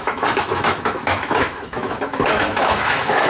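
Plastic action figures and their small accessories being handled, giving a run of irregular light clicks and rustles.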